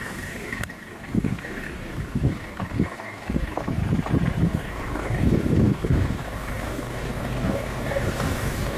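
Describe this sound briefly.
A vehicle engine running.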